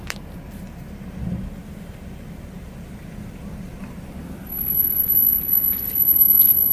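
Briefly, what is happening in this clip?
Car driving slowly, its engine and tyres giving a steady low rumble heard from inside the cabin.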